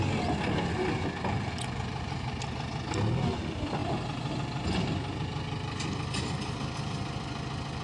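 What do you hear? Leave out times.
JCB 3DX backhoe loader's diesel engine running under load.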